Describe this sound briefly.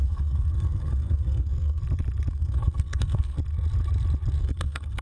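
Mountain bike riding down a rough dirt trail: a heavy, steady rumble of wind and trail vibration on the bike-mounted camera's microphone.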